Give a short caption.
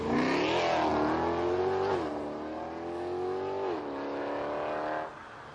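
Mercedes-Benz C63 AMG's V8 accelerating hard away.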